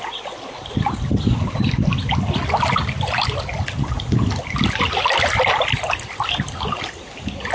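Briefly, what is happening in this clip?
Small waves lapping and trickling against a rocky lakeshore.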